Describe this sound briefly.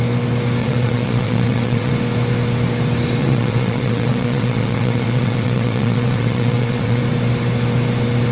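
Furnace fan motor running steadily, a continuous electrical hum under a rush of moving air.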